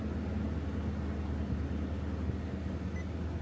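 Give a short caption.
Car engine idling with the air conditioning running, a steady low hum.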